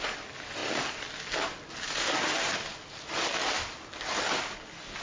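Black plastic wrapping on a parcel crinkling and rustling as hands pull and tear it open, in a series of rustling bursts, the loudest around the middle.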